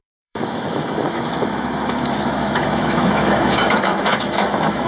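A Hyundai Robex 55-7 mini excavator's engine runs steadily while it loads rocks into a dump truck, with a cluster of knocks and clatters about four seconds in. The sound cuts out for about half a second at the very start.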